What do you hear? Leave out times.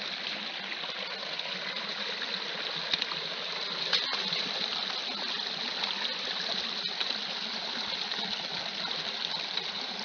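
Shallow stream running over rocks and a small cascade, its rushing growing steadily louder as the cascade nears.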